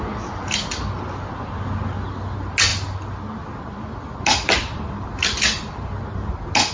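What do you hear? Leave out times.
Airsoft pistol being fired, with BBs striking the target: about nine sharp cracks, spaced irregularly, several coming in quick pairs.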